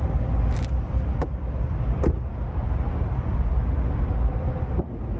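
Car door being opened and shut: a few clicks and one sharp knock about two seconds in, as the driver's door closes, over a steady low rumble.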